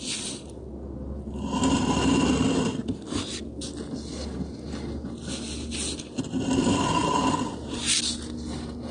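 Sewer inspection camera and its push cable being drawn back through the drain pipe: irregular scraping and rubbing that swells twice, over a steady low hum, with a sharp click near the end.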